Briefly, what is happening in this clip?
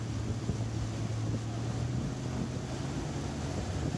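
Wind buffeting the microphone over the steady hum of a motor launch's engine and water rushing past the hull.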